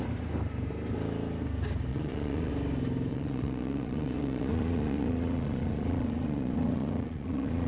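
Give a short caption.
Kawasaki Teryx 750 side-by-side's V-twin engine running as it drives off-road, its note shifting up and down a few times with the throttle.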